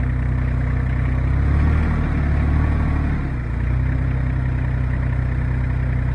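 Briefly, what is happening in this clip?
RK25 compact tractor's diesel engine idling steadily.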